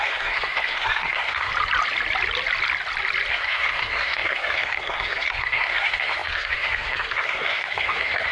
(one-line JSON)
{"title": "1745 N Spring Street #4 - Water Spring on Owens Lake", "date": "2022-08-24 12:00:00", "description": "Metabolic Studio Sonic Division Archives:\nWater spring on Owens Dry Lake. Recorded with H4N stereo microphones and 1 underwater microphone", "latitude": "36.48", "longitude": "-118.03", "altitude": "1090", "timezone": "America/Los_Angeles"}